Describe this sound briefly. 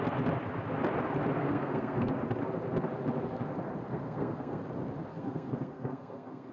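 Thunderstorm: thunder rumbling over steady rain.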